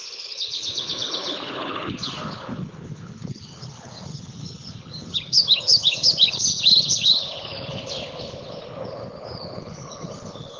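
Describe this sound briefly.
Birdsong.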